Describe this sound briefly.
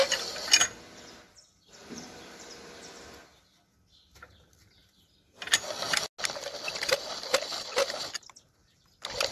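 Improvised lathe turning a steel vise screw.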